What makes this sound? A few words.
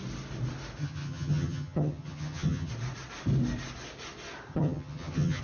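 chalkboard erasing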